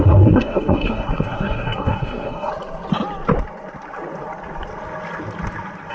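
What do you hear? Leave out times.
Muffled underwater sound through an action camera's waterproof housing: water swishing and gurgling as a freediver swims and moves his hands, with irregular knocks and bumps on the housing and a faint steady hum underneath.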